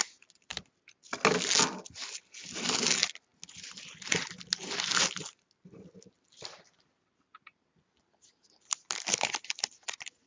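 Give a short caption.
Baseball card pack wrappers being torn open and crinkled while the cards are handled: irregular crackling and tearing.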